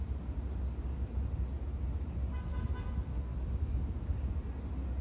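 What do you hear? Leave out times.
Busy street traffic with buses and cars, a steady low rumble throughout.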